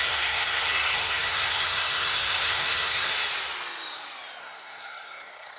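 Electric power saw cutting an MDF sheet, then switched off about three and a half seconds in, its motor and blade winding down with a falling whine.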